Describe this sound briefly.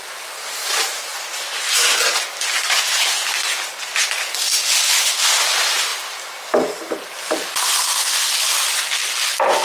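Cardboard box and its packing being handled.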